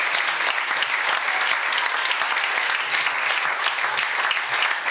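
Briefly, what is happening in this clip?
Audience applauding steadily: many people clapping, with a few voices mixed in.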